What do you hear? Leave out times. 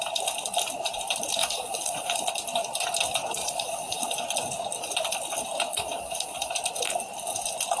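Underwater ambience picked up by a submerged camera.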